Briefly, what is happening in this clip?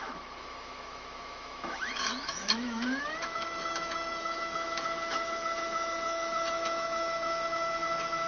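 Stepper motors of a CNC 3018 desktop machine driving its bed: a whine that glides up in pitch as the axis speeds up and back down as it slows.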